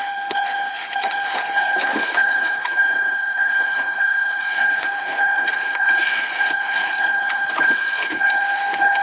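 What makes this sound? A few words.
car chime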